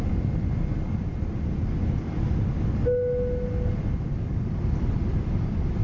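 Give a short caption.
Steady cabin noise inside a Boeing 777 in flight on its approach: an even, low roar of engines and rushing air.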